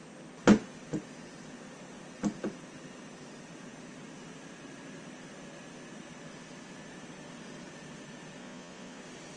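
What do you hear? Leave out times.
Small hard parts clicking and knocking on a workbench as parts are handled and set down, against a steady hiss of room noise.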